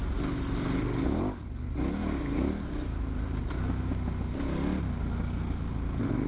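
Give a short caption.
Off-road motorcycle engine under way, its pitch rising and falling again and again as the throttle is opened and closed.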